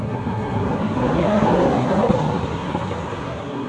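Rushing noise of a vehicle passing, swelling to a peak about two seconds in and then fading.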